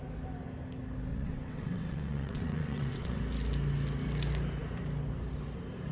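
Small hard white candies clicking lightly against each other in a cupped hand and tipped out onto a felt mat, with one sharper tick about four and a half seconds in. A low steady hum lies underneath.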